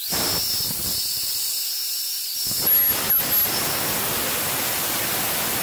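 Compressed air hissing loudly from a blow-gun nozzle as it is blown through a carburetor's venturi, drawing the fuel out of it as a mist. A high whistle rides on the rush of air, which grows fuller about three seconds in.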